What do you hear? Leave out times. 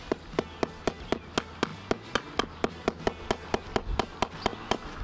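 Rubber mallet tapping a stone veneer piece to bed it into fresh mortar on a concrete block wall.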